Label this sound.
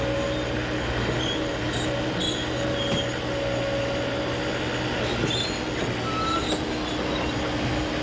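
skid steer engine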